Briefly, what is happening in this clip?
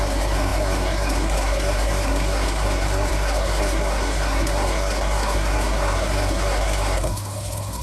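Brushed drive motor of a Midea front-load washing machine running, its carbon brushes sparking.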